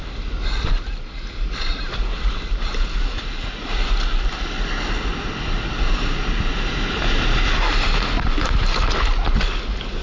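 Wind buffeting the microphone over the rushing wash of surf and whitewater around a stand-up paddleboard, with splashes from paddle strokes. The rush grows louder for about two seconds from around seven and a half seconds in, with a few sharp splashes, as whitewater sweeps up around the board.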